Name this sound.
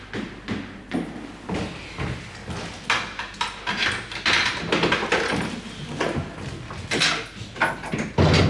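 knocks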